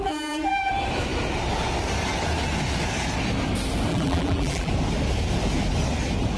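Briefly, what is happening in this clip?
Indian Railways electric locomotive sounding its horn in a series of blasts, some long and some short, as a warning to a woman on the track ahead.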